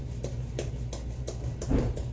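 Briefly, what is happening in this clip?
Shaving brush worked over a face already covered in shaving cream: soft, repeated scratchy brushing of bristles on lathered skin.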